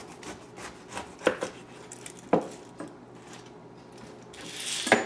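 Chef's knife sawing through the tough top of a whole pineapple on a wooden cutting board, a series of sharp crunching cuts. Near the end a rustle and a single loud knock as the leafy crown goes into the stainless steel sink.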